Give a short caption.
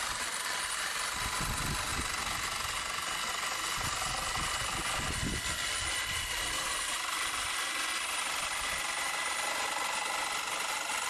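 Corded Bosch jigsaw running steadily, its reciprocating blade sawing through a plastic OEM fender flare on a Jeep Wrangler JK.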